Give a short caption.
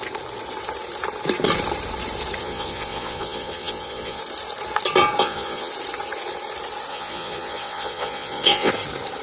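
Mutton pieces frying with a steady sizzle as they go into a pot of browned onions and spices, with a few sharp knocks or clicks scattered through.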